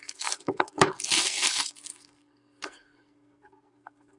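Cellophane shrink wrap crinkling as it is torn and crumpled off a trading-card box, loudest about a second in. A single sharp click follows shortly after.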